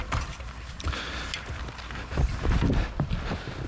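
Climbing a snow-covered wooden ladder onto a flat roof: scattered knocks and scuffs of hands and boots on the rungs and roof edge, over a low rumble.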